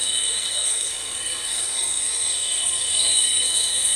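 Water running steadily out of a garden hose over a wet cat and onto the tiled floor, an even hiss.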